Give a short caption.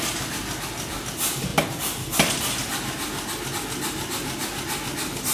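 Forging shop noise: a steady rushing sound with irregular sharp metallic knocks and taps, in small clusters of two or three, as red-hot steel is worked with tongs on a steel block.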